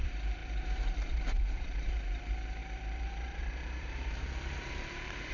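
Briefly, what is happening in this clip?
Four-stroke 250 cc kart engine running at racing speed, with a rattly mechanical note whose pitch rises and falls with the throttle through the corners. Heavy wind rumble on the onboard camera's microphone runs under it.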